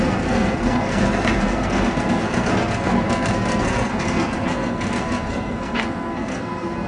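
Streetcar running along its rails, heard from on board: a steady rumble of wheels on the track with a thin, steady whine above it.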